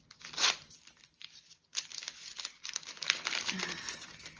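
Brown kraft paper wrapping torn and crinkled by hand as a candle is unwrapped: a sharp rip about half a second in, then irregular crackling rustle from about two seconds on.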